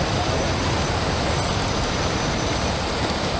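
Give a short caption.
G-scale model passenger train running past on garden railway track: a steady rolling noise from its wheels and motor.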